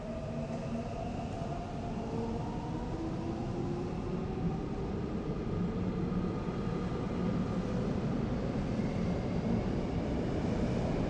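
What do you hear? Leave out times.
Korail Line 3 3000-series electric train departing.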